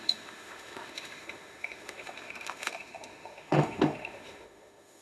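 Hot water poured from a kettle in a thin stream onto ground coffee in a paper filter cone. A little after three and a half seconds in come two loud knocks about a third of a second apart.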